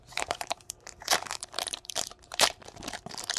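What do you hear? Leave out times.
A foil trading-card pack wrapper is torn open and crinkled by hand. A few handling clicks come first.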